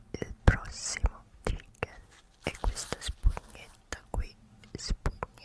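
Close-up whispering into a Blue Yeti microphone, broken by irregular sharp clicks, a few a second, with a couple of short breathy stretches.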